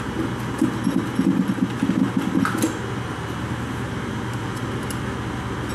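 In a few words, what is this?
nut driver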